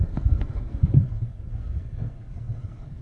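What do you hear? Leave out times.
Wind buffeting the microphone in a steady low rumble.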